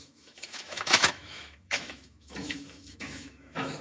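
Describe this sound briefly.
Hands working inside a PVC window welding machine, smoothing the teflon sheet on the heating plate: an irregular run of knocks, clicks and rubbing against the hoses and metal frame.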